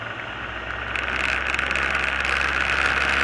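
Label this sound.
aircraft engine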